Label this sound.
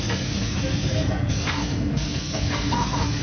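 air blow gun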